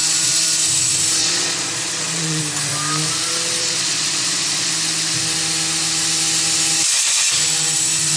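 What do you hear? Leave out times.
Tormach 440 CNC mill cutting aluminum with a 3/16-inch carbide end mill: the spindle and cut run continuously under a steady high hiss, while several whining tones shift in pitch as the machine moves through the toolpath.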